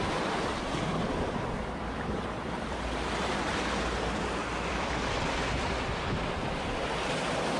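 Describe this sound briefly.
Sea waves washing up onto a beach, swelling and fading, with wind buffeting the microphone in low rumbling gusts.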